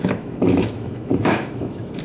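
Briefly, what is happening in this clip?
Chef's knife slicing mushrooms on a plastic cutting board.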